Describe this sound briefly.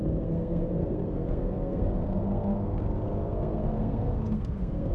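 Turbocharged four-cylinder hot-hatch engine under full-throttle acceleration through the gears. Revs climb steadily in each gear.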